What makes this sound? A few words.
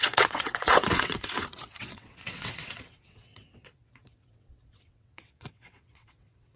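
card pack wrapper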